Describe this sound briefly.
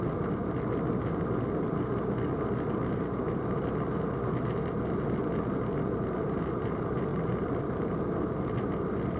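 Roland Aircraft Z602 ultralight's piston engine and propeller running steadily in cruise flight, heard as a continuous drone inside the cockpit.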